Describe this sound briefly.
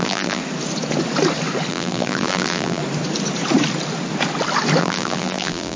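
Water splashing and lapping close around an inflatable boat on a river.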